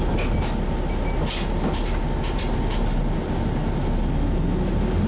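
Inside a Hino Blue Ribbon HT route bus: its 9.9-litre M10U diesel engine running at a standstill, with a few short clicks in the middle, then the engine note rising as the bus pulls away near the end.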